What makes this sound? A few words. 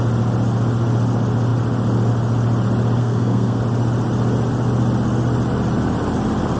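airboat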